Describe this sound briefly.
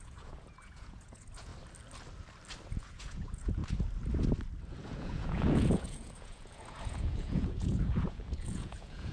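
Gusts of wind buffeting the microphone.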